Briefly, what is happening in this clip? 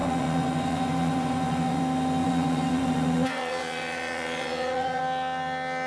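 Jointer running with a steady machine hum.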